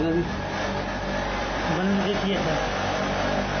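Air conditioner running while being charged with refrigerant gas: a steady fan-and-compressor noise with no change in pitch.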